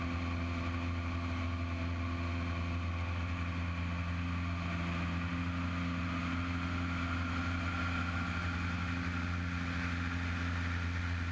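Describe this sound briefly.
Single-engine aerobatic plane's piston engine and propeller running steadily in flight, heard from a camera on its wing.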